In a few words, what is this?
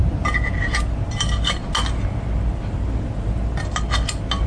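tweezers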